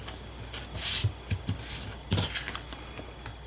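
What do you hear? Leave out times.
Paper and card being handled and pressed down on a cutting mat: light rustling and scattered small taps.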